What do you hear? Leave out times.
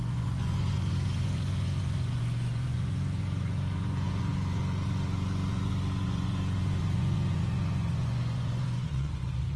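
Triumph 5TA Speed Twin's 500 cc parallel-twin engine running at idle.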